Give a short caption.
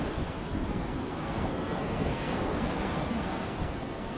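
Ocean surf breaking and washing up the sand in foamy sheets, swelling and easing with each wave, with wind buffeting the microphone as a low rumble.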